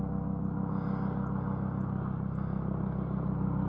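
Helicopter drone: a low, steady hum with a regular beat, no voices over it.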